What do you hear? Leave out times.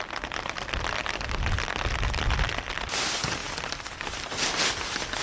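Rain falling on paving stones, a dense steady patter of drops.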